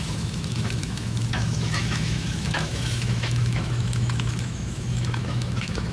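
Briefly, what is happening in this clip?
Food frying and sizzling in a pan, with a few light clicks of a utensil against it.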